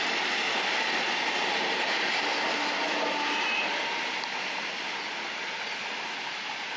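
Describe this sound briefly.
Covered car-carrier freight wagons rolling past on a curve.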